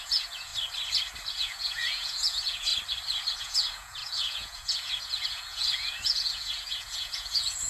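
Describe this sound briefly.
Many small birds chirping continuously, a dense chatter of short high chirps over a faint steady hiss.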